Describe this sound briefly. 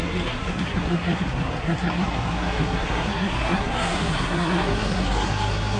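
Diesel train engine running with a low, steady drone as the train passes slowly through the market, its pitch shifting a couple of times, with a few sharp clicks.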